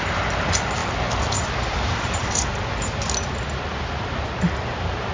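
A dog's collar tags jingling in short, light clusters as the dog lunges and snaps at falling snowflakes, over a steady outdoor hiss.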